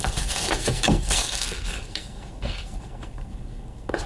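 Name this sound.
plastic wrapper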